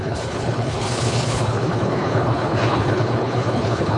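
Steady machine running with a low hum and hiss, with a brighter burst of high hiss about half a second in that lasts about a second.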